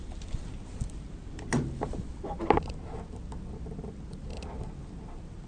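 Light scattered taps and rustles of small parts and tools being handled on a tabletop, with a couple of sharper clicks about one and a half and two and a half seconds in.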